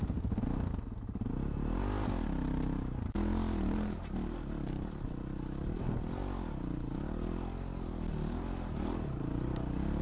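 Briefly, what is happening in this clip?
Dirt bike engine heard up close from the rider's own bike, revving up and down again and again as it climbs over rock, with clattering and scraping from the rocky ground.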